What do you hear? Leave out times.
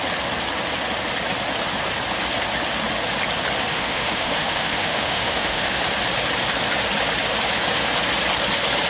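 Water gushing through the leaking wooden gate of a canal lock and splashing down into the lock chamber: a loud, steady rush.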